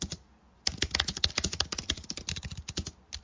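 Computer keyboard typing in quick runs of keystrokes, with a short pause about half a second in before the typing resumes; it cuts off suddenly at the end.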